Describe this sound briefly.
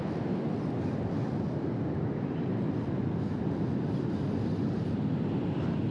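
Steady rushing roar of wind and surf at the shoreline, even in level throughout with no distinct tones or impacts.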